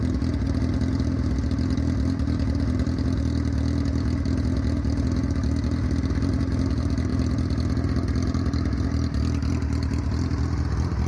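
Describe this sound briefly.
2007 Suzuki Hayabusa's 1299 cc inline-four idling steadily through an RLS Cycles shorty exhaust.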